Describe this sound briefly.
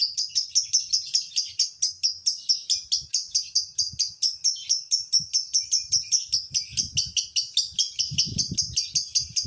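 Male Fischer's lovebird singing its long, unbroken ngekek chatter: a fast stream of shrill, buzzy chirps.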